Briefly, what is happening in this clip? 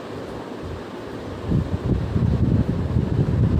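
Steady background hiss with irregular low rumbling bumps.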